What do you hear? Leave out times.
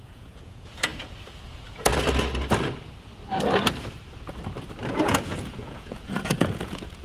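A folding table being set up, with a string of about seven sharp knocks and clatters as its metal legs are swung out and the table is set down.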